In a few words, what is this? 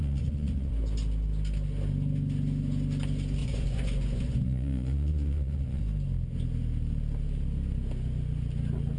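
car engine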